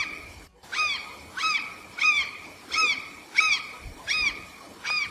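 Azure Jay calling: a short note repeated about ten times, roughly every two-thirds of a second, each one rising and then falling in pitch.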